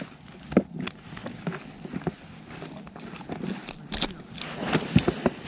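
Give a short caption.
Close handling noise from an ice angler at his hole: scattered clicks, crunches and rustles from gear, clothing and snow.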